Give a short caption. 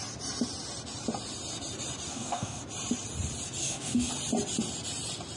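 Kitchen work.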